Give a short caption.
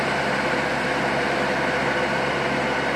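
Boat travel hoist's engine running steadily.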